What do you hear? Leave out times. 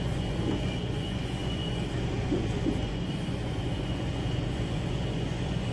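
Log truck's diesel engine running steadily to drive its hydraulic knuckle-boom log loader as the grapple lifts and sets down logs.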